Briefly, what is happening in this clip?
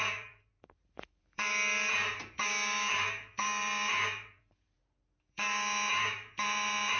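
Simplex 2901 electromechanical fire alarm horns sounding in the code 3 temporal pattern: three loud blasts, a pause.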